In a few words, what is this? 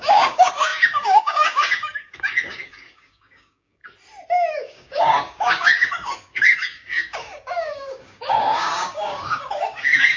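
laughter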